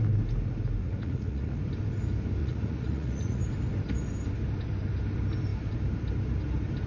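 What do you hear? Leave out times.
Semi-truck engine and road noise heard from inside the cab while driving, a steady low drone.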